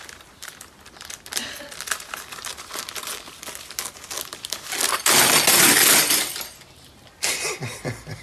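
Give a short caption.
Plastic packaging bag crinkling as it is handled and cut open with scissors: soft rustles and snips.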